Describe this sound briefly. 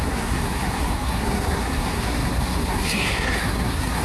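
Diesel multiple unit's underfloor engine running with a steady low rumble and hum as the train creeps toward the level crossing.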